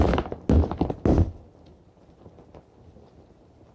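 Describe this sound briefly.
Repeated knocking and thumping as the roach packaging is tapped against a container to shake the nymphs out.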